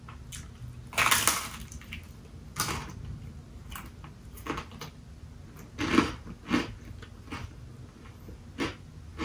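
A person biting into and chewing a slice of cheese pizza: irregular chewing noises, with louder bites about one and a half seconds in and again near the middle.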